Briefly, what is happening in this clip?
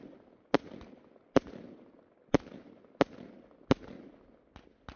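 Aerial fireworks bursting overhead in a long run of sharp bangs, often several in quick succession, each trailing a short echo.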